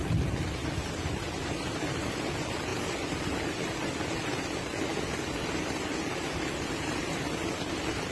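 Heavy rain falling on a flooded street: a steady, even rushing hiss, with a low thump about half a second in.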